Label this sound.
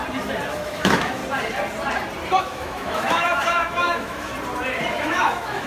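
marching cadets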